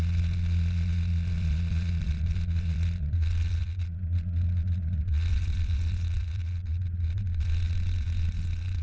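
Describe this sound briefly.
Moped engine running through traffic.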